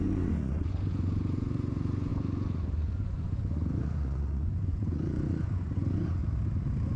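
Motorcycle engine running while riding, its pitch rising and falling several times as the throttle is opened and eased off.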